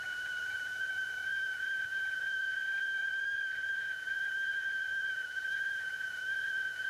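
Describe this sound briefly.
Tea kettle whistling at the boil: one loud, steady whistle whose pitch creeps slightly upward, with a hiss of steam underneath.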